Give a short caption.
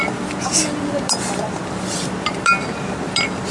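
Pairs of kettlebells knocking together as they are cleaned and jerked overhead: short, sharp clinks at irregular intervals, a few of them loud, over a steady low hum.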